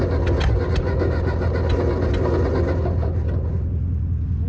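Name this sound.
tractor engine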